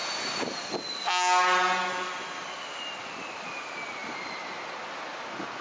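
DD51 diesel locomotive's American-style air horn sounds one short blast about a second in, after two clanks. A thin high squeal slowly falls in pitch after the blast over the steady rumble of the moving locomotive.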